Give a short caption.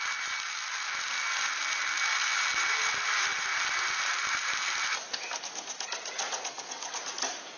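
Electric arc welding.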